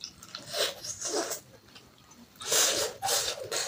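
Close-up eating noises: a man sucking curry off his fingers and chewing, with a few short, sharp breaths through the nose. The sounds come in brief bursts, with a busier stretch in the last second or so.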